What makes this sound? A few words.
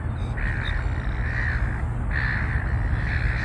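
raven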